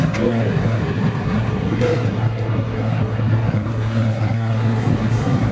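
A steady low mechanical hum with a faint higher tone, from running machinery.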